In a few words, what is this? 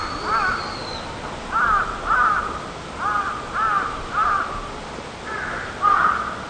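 crow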